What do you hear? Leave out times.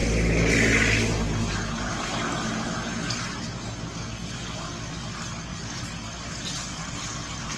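A motor vehicle engine running.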